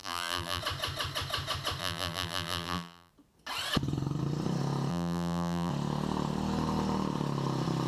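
150cc GY6 scooter's single-cylinder four-stroke engine cranked on its electric starter for about three seconds without catching, then cranked again and starting about three and a half seconds in, running at a high idle. The carburetor has just been refitted with a new main jet and is filling with fuel.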